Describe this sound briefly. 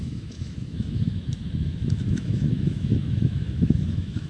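Wind buffeting the microphone as a low, uneven rumble, with soft thuds of horses' hooves in loose sand as two horses walk closer.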